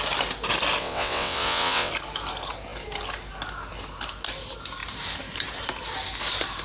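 A person chewing a mouthful of fast food close to the microphone, with a run of crunchy clicks and mouth sounds.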